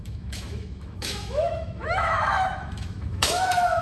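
Kendo practitioners in armour striking the dō with bamboo shinai: a few sharp cracks of strikes and stamps, then several long, overlapping kiai shouts. The loudest shout comes near the end, and all of it echoes in the large hall.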